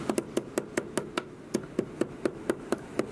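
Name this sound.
mallet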